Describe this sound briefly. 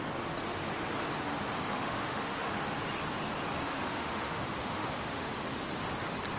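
Steady wash of distant city traffic noise from the streets below.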